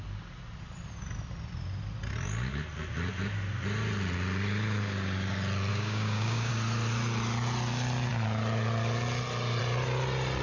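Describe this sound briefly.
Four-wheel-drive pickup's engine revving up and dropping back again and again as it works through deep mud ruts. A high-pitched whine rises and falls alongside the revs.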